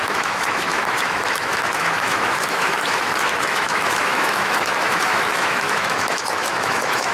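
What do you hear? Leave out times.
Audience applauding steadily: many hands clapping together in an even, unbroken wash of claps.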